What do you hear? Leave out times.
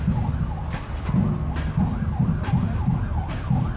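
An emergency-vehicle siren yelping.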